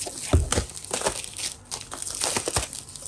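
Plastic shrink wrap being torn and peeled off a cardboard product box, crinkling continuously, with a low bump of the box about half a second in.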